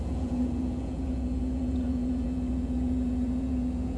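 Aircraft lavatory toilet flushing: water swirling around the stainless steel bowl, with a loud steady hum.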